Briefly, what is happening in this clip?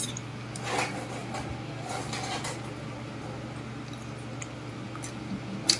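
Longans being peeled and eaten: faint crackling of the thin shells cracked open by fingers.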